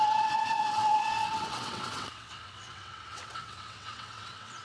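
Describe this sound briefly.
Ride-on miniature railway train running with a fast, even clatter.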